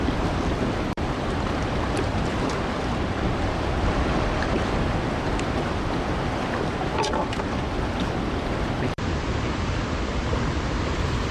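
Steady rushing wind on the microphone over choppy lake water lapping around a canoe, with one brief sharper sound about six and a half seconds in and two momentary dropouts.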